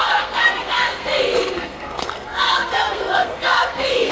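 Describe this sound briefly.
Squad of cheerleaders shouting a rhythmic cheer in unison, punctuated by sharp hand claps, with crowd voices mixed in.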